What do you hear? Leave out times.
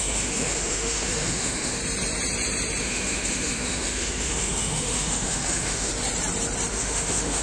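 Canal-lining concrete paving machine running steadily, a continuous mechanical drone with a high hiss over it.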